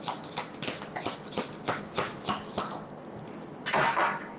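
A deck of tarot cards being shuffled by hand: a run of short slaps and flicks, about three or four a second, then a louder rustling burst about four seconds in.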